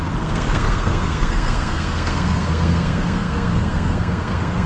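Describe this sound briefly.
Road traffic passing close by.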